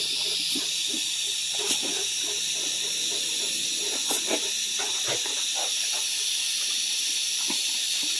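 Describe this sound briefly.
Garden hose spray nozzle hissing steadily as a jet of water shoots out, with scattered short clicks.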